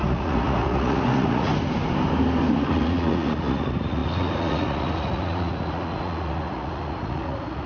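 Vintage DB VT 12.5 diesel multiple unit pulling out, its diesel engines running steadily under load and fading as the train moves away. A faint high whine comes in about halfway and slowly rises in pitch.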